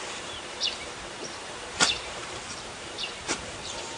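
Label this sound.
bird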